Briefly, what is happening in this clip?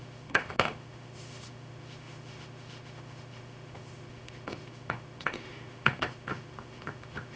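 Hands working paper and card stock on a craft table.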